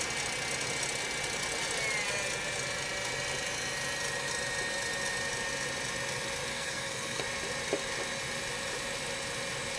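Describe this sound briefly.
KitchenAid Commercial stand mixer running at speed, its wire whisk beating egg whites as sugar is gradually added.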